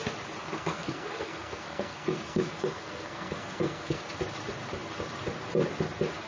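Soaked rice poured and shaken out of a plastic container into an aluminium pot: a run of soft, irregular knocks and patters as the wet rice drops in and the container is tapped.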